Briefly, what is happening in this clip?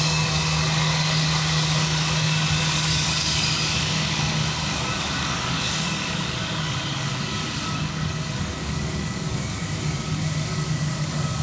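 Airbus A319 jet engines running as the airliner taxis and turns on the runway, a steady whine with a roar underneath.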